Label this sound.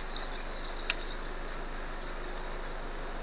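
taps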